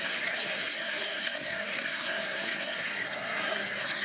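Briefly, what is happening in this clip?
Countertop blender running steadily, its motor humming over the churning of liquid. Oil is being drizzled in a thin stream while milk and olives are blended into mayonnaise, the mixture emulsifying as it spins.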